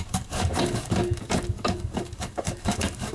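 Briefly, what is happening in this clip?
Irregular runs of sharp metallic clicks and knocks as a small pry bar and gasket scraper are wedged and wiggled in the tight joint between a pressure washer's engine and its pump, trying to break the pump free.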